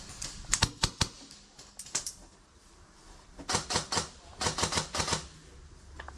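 Airsoft guns firing in several short bursts of rapid, sharp snapping shots, the loudest about a second in, with quieter pauses between bursts.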